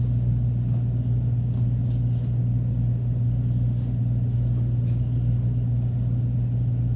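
A steady low hum throughout, with a few faint soft rustles of a cotton shirt being handled and unfolded.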